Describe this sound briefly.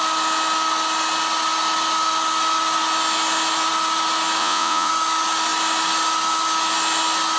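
Electric heat gun blowing hot air onto lure tape on a metal spoon. It is switched on and its fan spins up to a steady hum with an airy hiss.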